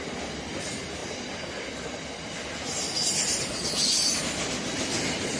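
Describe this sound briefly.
Container freight train passing close at speed: a steady rumble and clatter of wagon wheels on the rails.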